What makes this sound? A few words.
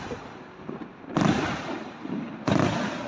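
fireworks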